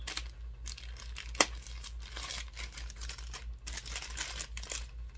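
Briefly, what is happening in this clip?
Clear plastic poly bag crinkling and rustling as it is handled and pulled open.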